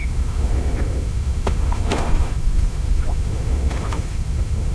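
Water lapping and slapping against the hull of a drifting fishing boat over a steady low rumble, with a few sharp small knocks or splashes, the loudest about two seconds in.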